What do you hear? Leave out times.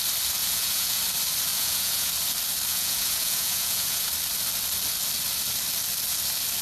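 Masala-coated fish slices sizzling in shallow oil in a frying pan.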